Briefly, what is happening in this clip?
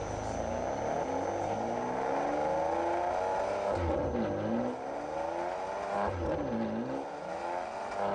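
Ferrari 599 GTB's naturally aspirated V12, on its factory exhaust, running on a chassis dyno: first a series of rev rises, each cut short by a quick dip.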